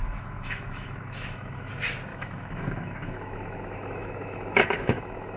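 Electric food dehydrator's fan running with a steady hum. A few light knocks and two sharp clicks about five seconds in, from the plastic trays and lid being handled.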